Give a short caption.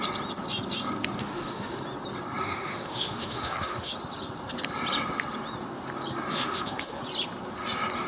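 Tits calling around a nest box with young about to fledge.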